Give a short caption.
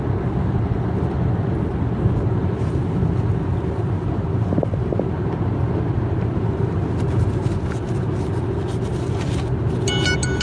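Steady low road and engine rumble of a moving car, heard from inside the cabin.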